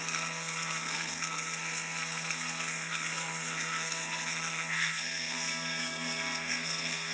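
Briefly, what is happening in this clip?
Spindle of a kit-built CPC-RC55 desktop CNC engraving machine running and carving wood: a steady high whine over a dense cutting hiss.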